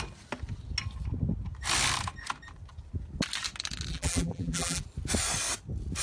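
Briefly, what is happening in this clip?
A ratchet wrench clicking in repeated strokes as it turns the small screw holding a brake disc.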